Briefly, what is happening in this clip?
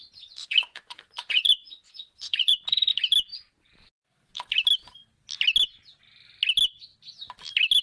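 Caged prenjak merah calling in rapid series of short, sharp, high chirps, coming in bursts with brief pauses, mixed with light clicks and flutters of the agitated bird moving about its bamboo cage.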